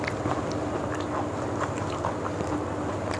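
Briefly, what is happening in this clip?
Several people eating with their hands: chewing, with many small, irregular clicks as fingers pick apart fried gourami and rice on a banana leaf. A steady low hum runs underneath.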